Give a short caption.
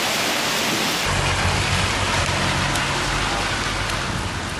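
Hailstones falling and pattering on a paved street in a dense, steady hiss.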